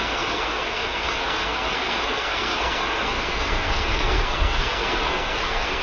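Shallow river water rushing steadily over a riffle. From about four seconds in, low rumbling gusts of wind hit the microphone.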